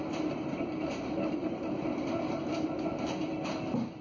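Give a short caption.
Inside the cabin of an Alstom Aptis electric bus, its rear-wheel hub traction motors whine as the bus pulls away.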